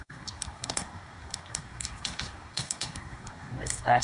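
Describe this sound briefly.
Wood fire crackling in a havan fire pit as it catches.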